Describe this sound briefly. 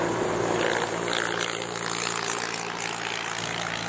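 Road vehicle engines running close by.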